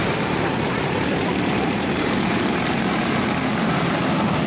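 Quarter midget race cars' small engines droning steadily as they run laps on the dirt oval.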